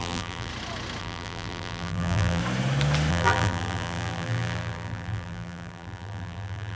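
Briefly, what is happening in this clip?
Van engine pulling away and driving off, its note rising as it accelerates.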